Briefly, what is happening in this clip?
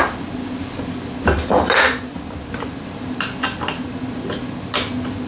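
Scattered light taps and knocks of wooden blocks and a metal plate being handled and set in place on a workbench.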